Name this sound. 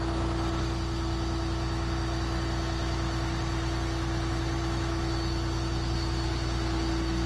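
fire engine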